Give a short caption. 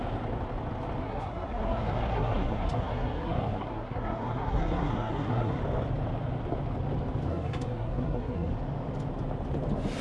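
Heavy truck's diesel engine running steadily.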